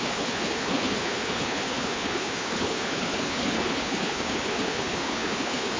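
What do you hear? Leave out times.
Waterfall: a steady, unbroken rush of falling water, even in level throughout.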